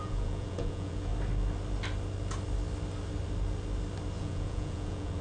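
Steady low electrical hum and background hiss, with a few faint clicks about a half, two, and two and a half seconds in.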